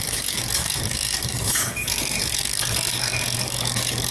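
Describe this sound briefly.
Wire shopping cart rolling and rattling as it is pushed over a hard store floor, with frequent clicks and clatter from the basket and wheels. A low hum runs underneath, and short high beeps come and go.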